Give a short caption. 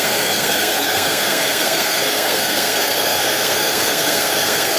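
Heated cloth drill machine running steadily as its drill is pressed down through a stack of fabric.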